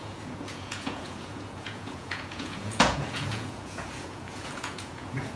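Chalk tapping against a blackboard in short, scattered clicks, with one sharp, louder knock a little over two and a half seconds in.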